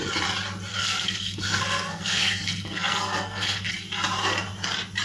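A utensil, seemingly a whisk, stirring and scraping around a pan of white sauce in repeated strokes, roughly one or two a second, as milk is worked into roasted flour, with a steady low hum underneath.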